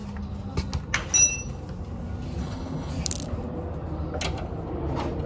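Small metal parts of a piercing valve clinking as they are handled, with one bright ringing clink about a second in and a few lighter clicks later.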